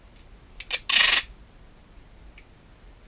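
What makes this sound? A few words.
packing tape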